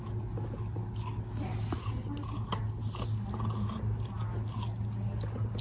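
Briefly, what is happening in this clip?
Alaskan malamute puppy gnawing a frozen carrot.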